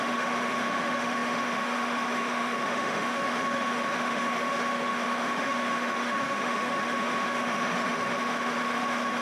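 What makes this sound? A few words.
lathe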